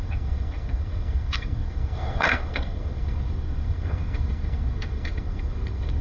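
Handling clicks from an FX air rifle on the bench: scattered light clicks, with one sharp, louder click or knock about two seconds in.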